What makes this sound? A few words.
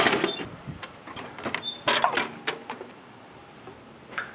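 vending machine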